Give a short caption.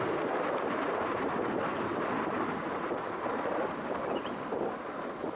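Vehicle running along a road: a loud, steady rumbling noise that slowly fades. A high, pulsing drone sits above it.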